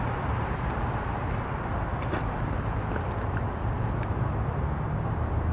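Steady outdoor background: a low hum with a thin, high insect drone. Faint mouth sounds come through as a fresh fig is chewed close to the microphone.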